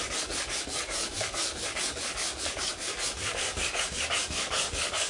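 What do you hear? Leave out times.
Hand sanding of a wooden airgun stock with sandpaper.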